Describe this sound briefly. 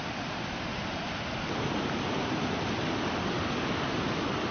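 River whitewater rushing steadily over rock ledges at a small waterfall.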